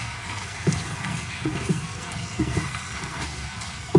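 Diced raw chicken sizzling in oil in a nonstick frying pan while a spatula stirs it, with a few soft knocks and scrapes of the spatula against the pan.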